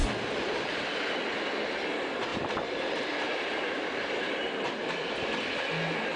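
Passenger train coaches passing close by at speed: a steady rush of wheels on the rails, with occasional clicks.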